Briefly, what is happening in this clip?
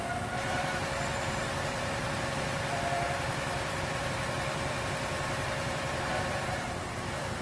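Asphalt-paving train at work: heavy truck diesel engines and road-surfacing machinery running steadily.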